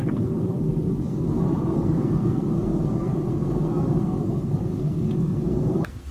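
New engine oil poured steadily from a plastic jug through a funnel into the engine's oil filler neck while the engine is being refilled during an oil change. It is a loud, even rush that starts right away and stops abruptly about six seconds in.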